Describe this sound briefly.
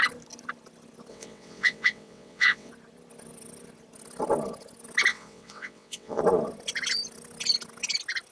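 Felt-tip marker squeaking against sketchbook paper in short strokes, the squeaks coming in quick pairs.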